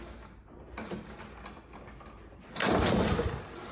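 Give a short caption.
Honda walk-behind lawn mower's engine being pull-started from cold: six yanks of the recoil starter cord turn it over without it firing.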